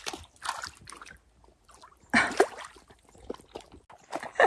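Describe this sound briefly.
A dog lapping and splashing at water, heard as irregular small clicks and splashes.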